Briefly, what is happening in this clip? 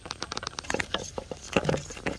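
Rapid, irregular crackling and rustling of string being handled against a plastic drink bottle in grass.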